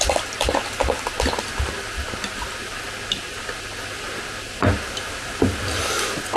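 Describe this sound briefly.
Beer poured from a glass bottle into a glass stein.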